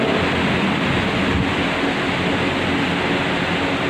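Steady, even hiss of background noise in a mosque prayer hall, with no voice: the congregation stands silently between takbirs.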